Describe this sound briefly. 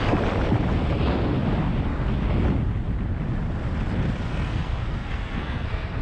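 Rushing wind buffeting the camera's microphone as a skier goes downhill.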